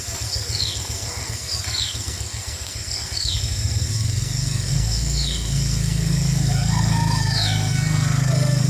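Rural outdoor ambience: insects drone steadily and high, and something repeats a short falling chirp every second or two. A chicken calls briefly about three quarters of the way through, over a low rumble that builds from about halfway.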